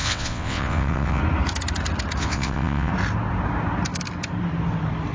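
Geared hand-crank winch of a Bruder Liebherr toy crane clicking rapidly in short spurts as its red crank knob is turned, over a steady low rumble.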